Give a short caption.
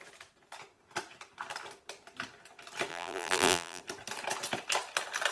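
A Bakugan toy box and its packaging being opened and handled.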